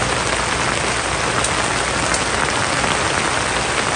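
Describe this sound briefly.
Steady heavy rain pattering on a tent, heard from inside.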